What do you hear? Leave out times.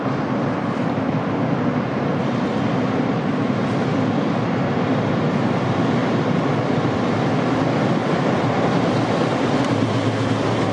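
Freight train hauled by a JR Freight EF210 electric locomotive running over a railway bridge, a dense rumble of wheels on rails.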